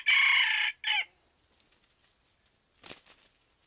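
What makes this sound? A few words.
rooster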